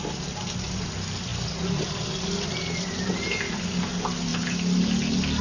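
Round scad (galunggong) frying in hot oil in a steel wok: a steady sizzle and crackle, with a few light clicks of a slotted metal spatula against the pan.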